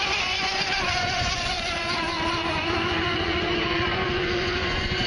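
1/8-scale radio-controlled racing boat engine running at high revs, a steady whine whose pitch sags slightly around the middle and then comes back up.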